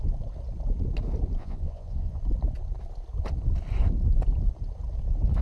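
Wind buffeting the microphone in a low rumble, with scattered sharp ticks of carbide trekking-pole tips and boots striking glacier ice.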